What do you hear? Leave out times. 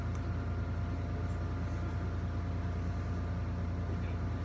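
Diesel railcar standing at a station with its engine idling: a steady low hum inside the passenger car.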